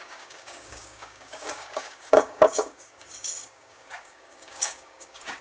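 A spoon scraping and clinking in a bowl as soft biscuit dough is scooped out and dropped onto a stew filling, with quiet wet dabs of dough. The loudest sounds are two sharp knocks about two seconds in.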